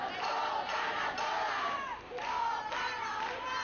"El violador eres tú": el potente himno feminista nacido en Chile. Cantado en una manifestación feminista en Valencia, España.
Sound hunter from Valencia, Spain